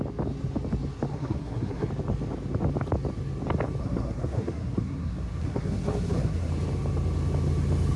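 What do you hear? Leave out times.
Approaching BNSF diesel freight locomotive, its engine a steady low drone that grows louder as it nears, with irregular clicks and wind noise on the microphone.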